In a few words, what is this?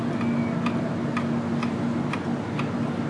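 wall clock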